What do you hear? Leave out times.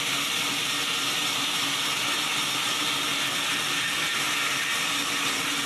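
Belt-driven band saw of a sawmill running steadily with a constant whine and hiss.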